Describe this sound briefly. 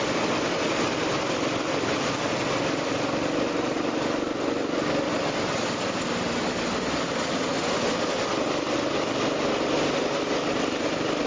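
Rental go-kart's small engine running steadily and loudly under the driver, with other karts driving close alongside.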